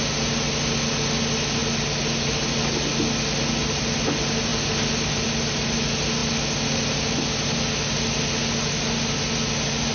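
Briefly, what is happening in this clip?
Steady drone of machinery with a constant hiss, the polyurea spray rig's equipment running in the background, even throughout.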